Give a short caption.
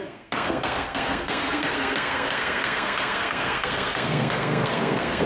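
A hammer driving nails into wooden stage framing.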